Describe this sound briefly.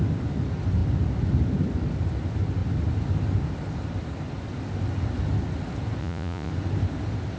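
Thunder rumbling over steady pouring rain.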